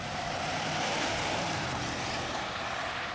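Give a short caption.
Fire apparatus siren in a slow wail, its pitch sliding down.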